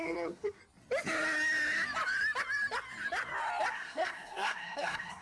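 Loud screaming mixed with laughter: after a short wavering cry, a rapid run of short falling shrieks from about half a second in.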